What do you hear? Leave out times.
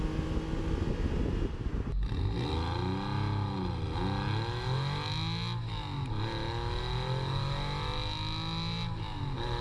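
Porsche 911 996's 3.4-litre naturally aspirated flat-six accelerating hard from a launch past the listener and fading away. After a sudden cut it is heard close at the tailpipe, revving up and down through the gears. First it runs through the standard muffler.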